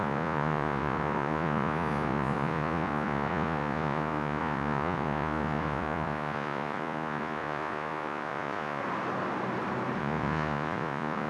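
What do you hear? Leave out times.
Steady distant traffic noise outdoors: an even hum with no single vehicle or event standing out.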